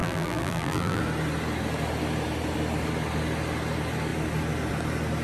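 Steady low mechanical hum, an electric motor running, over an even hiss of moving air. It holds without change or break.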